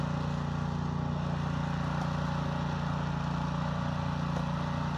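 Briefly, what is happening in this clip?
Gas snowblower engine running steadily.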